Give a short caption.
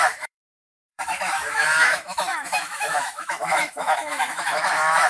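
Several domestic geese honking over and over, their calls overlapping.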